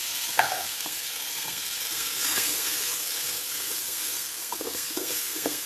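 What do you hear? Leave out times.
Raw chicken pieces sizzling in hot oil with fried onions and kabsa spices.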